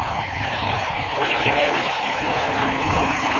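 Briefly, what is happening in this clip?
Richpeace computerized single-needle quilting machine running as it stitches a quilt: a steady mechanical hum with a few held tones.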